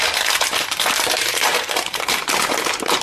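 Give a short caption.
Thin plastic bag crinkling and rustling as Oreo cookies are handled in it.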